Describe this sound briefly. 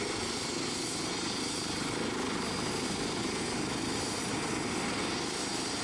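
Eurocopter EC135 twin-turbine helicopter running on the ground with its rotors turning, before lifting off. A steady high turbine whine sits over the rotor noise, holding an even pitch and level.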